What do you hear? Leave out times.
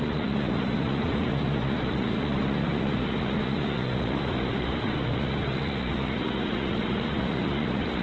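Syma X5C-1 quadcopter's four small brushed motors and propellers buzzing loudly in flight, picked up by its own onboard camera's microphone; the pitch wavers as the throttle changes.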